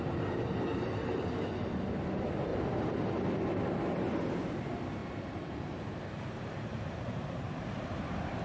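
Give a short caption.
Seven-car Amtrak Capitol Corridor bilevel passenger train pulling out past the platform.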